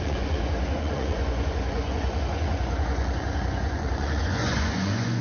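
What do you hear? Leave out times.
1986 Cummins small-cam NH/NT 855 fourteen-litre six-cylinder diesel running on a test run, idling steadily.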